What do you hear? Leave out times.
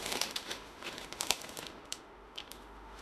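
Crunchy snack fries being bitten and chewed, with scattered crunches and clicks.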